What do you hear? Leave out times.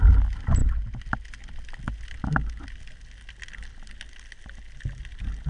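Muffled underwater sound picked up through a camera's waterproof housing on a wooden speargun: a low rumble of water moving past as the spearfisher swims, rising and falling, with irregular knocks and thumps.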